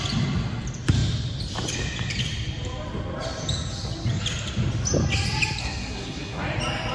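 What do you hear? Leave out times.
Basketball bouncing on a hardwood gym floor during play, with players calling out to each other, all echoing in a large sports hall.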